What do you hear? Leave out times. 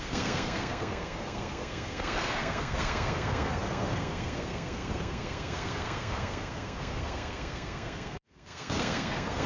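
Heavy rain falling in a steady hiss.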